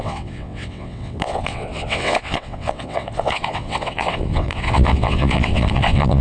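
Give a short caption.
A small terrier walking along pavement, heard close up from a camera strapped to its back.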